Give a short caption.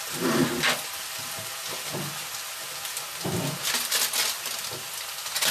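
Chopped onion frying in hot oil in a non-stick kadai: a steady sizzling hiss with scattered crackling spatters.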